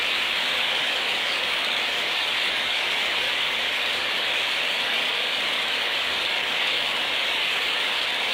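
Maize flour milling machinery running, a loud, steady, hiss-like din with no distinct rhythm.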